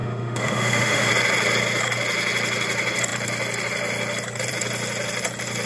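Flat-belt drill press running with a steady hum. About half a second in, the twist drill starts cutting into hot-rolled steel plate, lubricated with lard cutting oil, and a steady grinding cutting noise takes over.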